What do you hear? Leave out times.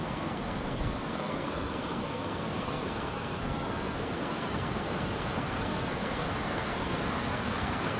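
River rapids: white water rushing over rock in a steady, even rush that grows gradually louder.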